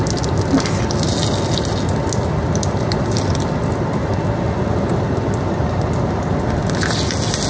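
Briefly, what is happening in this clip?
Battered tofu slabs frying in shallow oil in a pan, a steady sizzle.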